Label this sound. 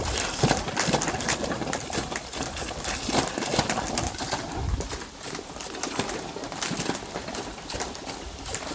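hose outlet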